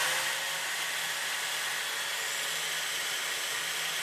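Electric drill clamped in a vise, running steadily with a low hum and a steady hiss, spinning a gear shaft while a flat file is held against it to turn the oversized shaft down by hand.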